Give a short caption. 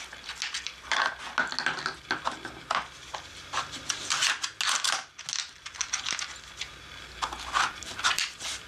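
A dog nosing and pawing at a plastic treat puzzle on a wooden floor: irregular clicks, knocks and scrapes as the plastic tiles and pegs are pushed, slid and knocked about, mixed with crunching sounds.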